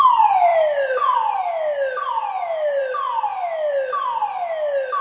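Alarm tone from a PAGA (public address and general alarm) system's horn loudspeakers under test. A loud pitched tone sweeps downward and repeats about once a second.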